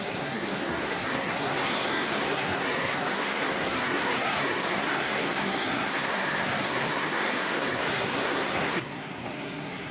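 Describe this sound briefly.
Steady rush of hot-spring water pouring over a small falls.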